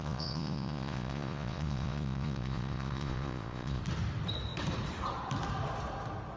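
Basketballs bouncing on a hardwood gym floor as several players dribble, a rapid, uneven patter of bounces, with a few brief high sneaker squeaks.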